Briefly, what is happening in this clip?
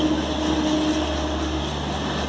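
A WAP-4 electric locomotive and its LHB coaches passing close by on the near track while slowing, with steady wheel-on-rail rumble.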